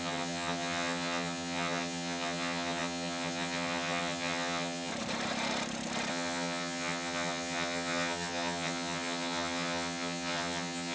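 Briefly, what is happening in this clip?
A Great Wall Florid's 1.5 VVT four-cylinder petrol engine idling steadily, with a steady hum among the running noise. The noise comes from the gearbox side, which the mechanic thinks could be the clutch release bearing, the clutch disc springs, or a gearbox low on oil with a grinding pinion.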